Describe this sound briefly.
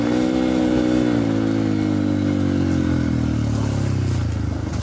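Dirt bike engine under way, its pitch rising and falling with the throttle as the bike is ridden over rough ground, with a few short knocks.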